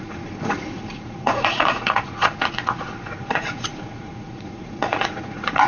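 Light clicks and clatter of Benelli M4 shotgun parts being handled and fitted back into the gun. They come in a cluster about one and a half seconds in and again around five to six seconds.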